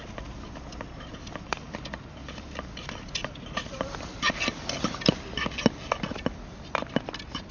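Irregular sharp clicks and knocks of skating on rink ice, coming thicker about four to six seconds in as a skater passes close.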